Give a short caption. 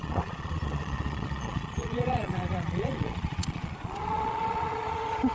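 Riding on a motorcycle: its engine runs under a rush of road and wind noise, with a few spoken words.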